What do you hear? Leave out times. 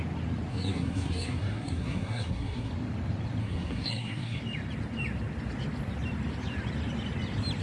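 Small birds chirping in the trees: many short, sharp, falling chirps scattered throughout, over a steady low rumble.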